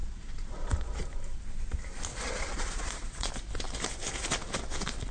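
Close-miked crinkling and rustling of gloved hands handling a soft white wipe against the skin pad: a dense run of small sharp crackles and clicks.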